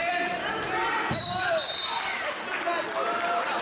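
A thud on the wrestling mat about a second in, followed at once by a short, steady, high referee's whistle that stops the action. Coaches and spectators shout throughout.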